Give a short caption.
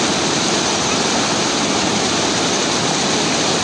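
Shallow river running steadily over stones.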